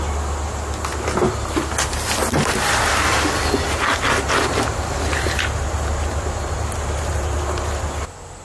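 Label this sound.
footsteps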